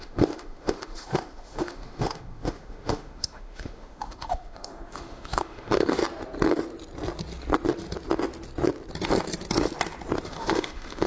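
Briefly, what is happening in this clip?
Chunks of hard clear ice bitten and chewed, a long run of sharp cracks and crunches, close to the microphone, with louder flurries of crunching at several points.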